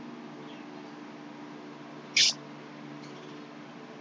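Steady low hum of room tone, with one short high-pitched sound about two and a half seconds in.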